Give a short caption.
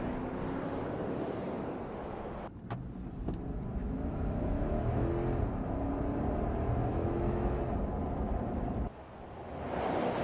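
Nissan Y62 Patrol's 5.6-litre V8 accelerating hard through the gears, its exhaust note climbing in pitch and dropping back at each upshift, over several runs. The first runs are through the standard exhaust with its large factory muffler. The later ones have the muffler cut out, leaving just the resonator.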